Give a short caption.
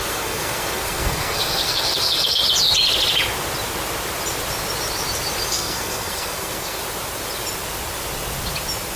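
Garden birdsong.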